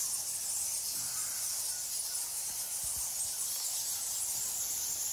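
A large colony of bats roosting on a cave ceiling, giving a dense, continuous high-pitched chatter of squeaks that blends into a steady hiss.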